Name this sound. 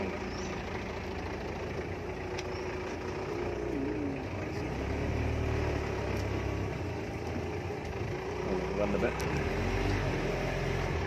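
camera shutter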